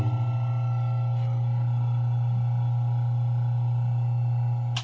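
General Electric 1/20 hp explosion-proof fan motor running with a steady electrical hum, its new bearings giving no bearing noise. The hum starts suddenly and cuts off suddenly near the end.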